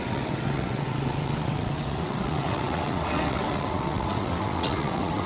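Hino fuel tanker truck's diesel engine running as the truck drives past, over steady road and traffic noise.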